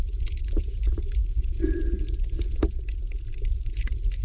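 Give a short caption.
Underwater ambience.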